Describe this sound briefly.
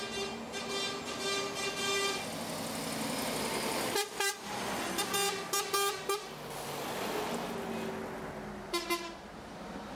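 Convoy trucks and a coach driving past, sounding their horns.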